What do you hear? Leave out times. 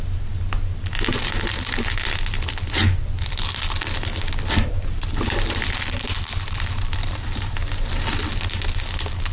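Slime being stretched and squeezed by hand.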